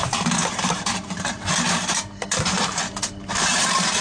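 Steamed food being dumped out of an upturned aluminum can cooker into a foil pan: corn cobs and chicken knocking and sliding against the metal and the foil, in a run of rattling, clattering clicks with a couple of short pauses.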